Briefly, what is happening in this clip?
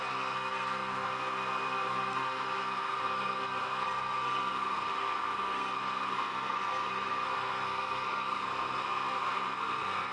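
Automatic CNC wood lathe running steadily while turning a wooden baseball bat, a constant machine whine with several held tones.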